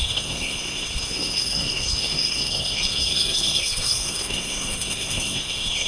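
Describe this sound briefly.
Night insects chirping in several overlapping layers.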